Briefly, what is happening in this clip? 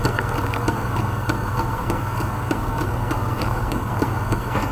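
Clockwork movement of a 1930s Oswald carved owl clock ticking steadily and quickly, over a low steady hum.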